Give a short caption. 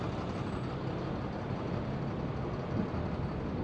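City street traffic: a steady noise of passing vehicles.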